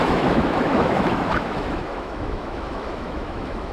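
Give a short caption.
Rushing river water with wind buffeting the microphone as a canoe travels down a fast river.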